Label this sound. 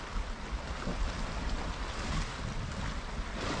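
waves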